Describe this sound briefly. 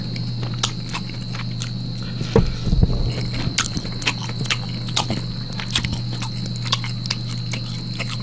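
Close-miked mouth sounds of a person eating rice, rendang and squid by hand.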